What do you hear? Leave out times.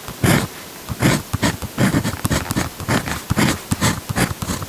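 Ballpoint pen writing on paper, close-miked: quick scratchy strokes in bursts, with brief pauses between them.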